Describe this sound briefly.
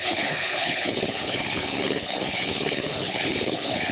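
Handheld electric mixer running steadily, its beaters whipping cream in a bowl.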